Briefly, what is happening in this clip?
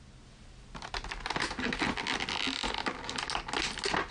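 Clear plastic packaging tray clicking and crackling as a small plastic accessory is pried out of its slot.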